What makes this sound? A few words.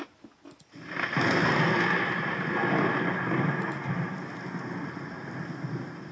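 rumble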